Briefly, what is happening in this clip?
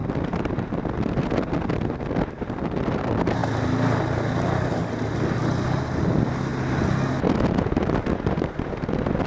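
Snowmobile running along a snow trail at speed, its engine drone mixed with wind buffeting the camera's microphone.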